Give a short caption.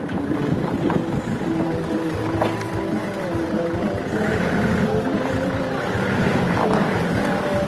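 Truck engine running, with a steady low hum whose pitch shifts a few times, and scattered knocks and rattles.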